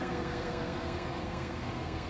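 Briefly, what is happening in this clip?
Diesel-hauled freight train with G, BL and X class locomotives running by.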